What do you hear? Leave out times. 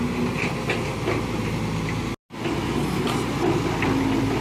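Caterpillar 320C hydraulic excavators at work: a steady diesel engine din whose hum shifts up and down in short steps.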